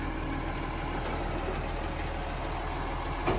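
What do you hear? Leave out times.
Iveco Acco side-loading garbage truck's diesel engine running steadily as the truck moves up to the next bins.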